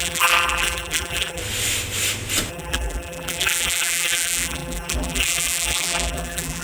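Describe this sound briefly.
Sliding pleated mosquito net screen being pushed along its track by hand: stretches of rasping hiss as the frame and folded mesh slide.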